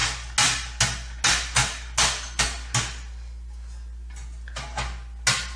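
Felt-pad alcohol-ink applicator dabbed against a metal tree cutout: a run of sharp taps, about two to three a second, for the first three seconds, then a pause and lighter taps near the end. A steady low hum runs underneath.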